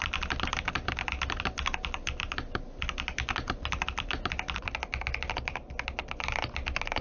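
Typing test on a Razer 75% mechanical keyboard: fast, steady keystroke clacking, first stock with its factory-lubed tactile switches, then in the later part modded with Morandi switches, Sumgsn keycaps and a case filled with kinetic sand and tape.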